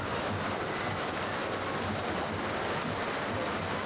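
Steady rush of churning whitewater in a theme-park river-rapids ride channel, with raft boats passing through.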